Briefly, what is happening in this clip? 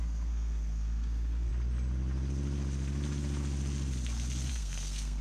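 A van's engine running.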